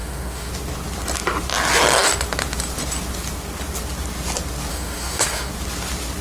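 Zipper on a plush toy's fabric shell being pulled open in one short rasping run about a second in, followed later by a couple of faint clicks.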